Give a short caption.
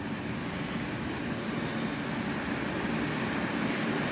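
81-717/714 'Nomernoy' metro train running into a station and braking to a stop, with rumbling wheel and running noise and a whine that falls steadily in pitch as it slows.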